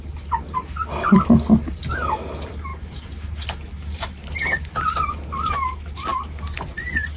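Very young puppies whimpering in short, faint, high squeaks that bend up and down in pitch, a few at first and then in a near-continuous string over the last few seconds. A brief louder thump comes about one and a half seconds in.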